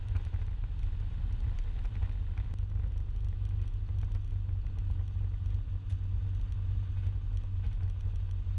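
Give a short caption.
Cessna 162 Skycatcher's Continental O-200 four-cylinder air-cooled engine running at low taxi power, heard from inside the cockpit as a steady low drone. Its speed shifts slightly a few times.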